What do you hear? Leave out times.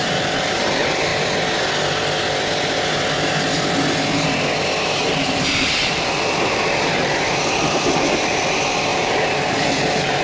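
High-pressure washer running steadily, its water jet hissing and spattering against the finned evaporator coil of an air-conditioner indoor unit during a deep clean, with a few brief louder swells.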